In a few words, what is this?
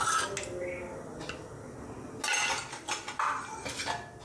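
spoon and pan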